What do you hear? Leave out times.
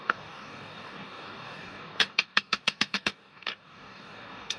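Hammer tapping a screwdriver used as a punch on a knife's riveted wooden handle, knocking the rivets out.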